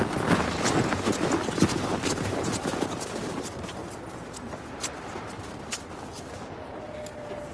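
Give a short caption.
Footsteps crunching in snow: a loose run of short, sharp crunches that fade as the walkers move off.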